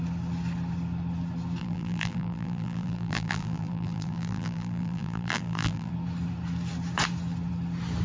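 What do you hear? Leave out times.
Steady low hum.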